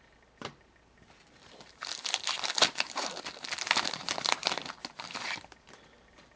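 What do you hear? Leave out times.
Two light clicks.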